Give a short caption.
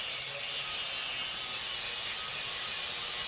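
Angle grinder with a grinding disc sharpening a steel lawnmower blade clamped in a vise: a loud, steady grinding hiss of disc on metal.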